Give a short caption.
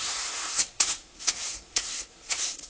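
Paint brush sweeping dust and debris across stair treads in many short, repeated strokes, a soft dry bristle swishing.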